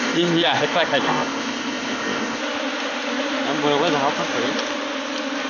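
Dense, steady buzzing of a wild honeybee colony swarming over its exposed comb. A person's voice cuts in briefly near the start and again about four seconds in.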